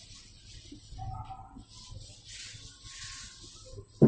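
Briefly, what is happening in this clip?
Whiteboard duster rubbing across a whiteboard in repeated soft swishes, erasing marker writing.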